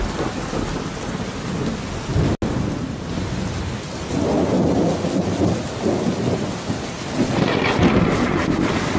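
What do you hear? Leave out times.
Steady heavy rain with rolling thunder.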